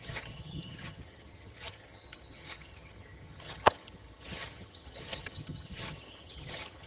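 Footsteps of a person walking at an even pace through grass and weedy undergrowth, about one step every three-quarters of a second. A sharp click about four seconds in is the loudest sound, and a few short high bird chirps come just after two seconds.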